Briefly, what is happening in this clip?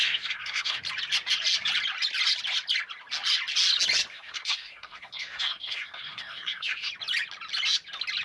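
A group of show budgerigars chattering together: a continuous, dense stream of rapid high chirps and warbles from several birds at once.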